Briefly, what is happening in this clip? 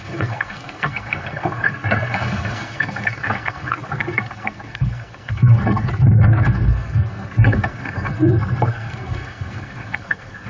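Shallow river rapids running steadily, with several loud splashes and sloshes as legs in waders push through the current.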